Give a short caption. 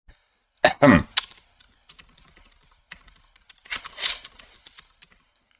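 Typing on a computer keyboard: sparse, soft key clicks in short runs. A short throat sound.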